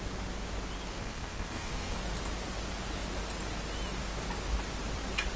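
Steady recording hiss with a low electrical hum, broken by a single sharp click about five seconds in, made while working a computer to load a new web link.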